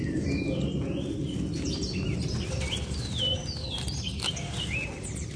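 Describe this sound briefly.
Birds chirping over and over in short, quick notes, over a steady low rumble, with a few brief clicks.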